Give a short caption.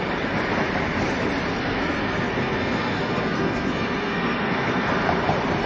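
CRH1E high-speed electric multiple unit running past: a steady rush of wheel and rail noise that swells and eases slowly, with a couple of light clicks from the wheels.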